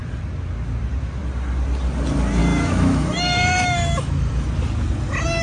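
Domestic cat meowing: a long drawn-out meow about halfway through and a shorter one near the end.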